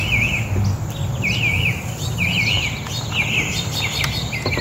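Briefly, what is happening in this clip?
Small birds chirping over and over in short, quick phrases, over a steady low hum.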